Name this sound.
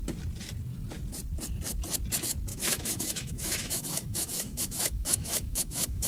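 paintbrush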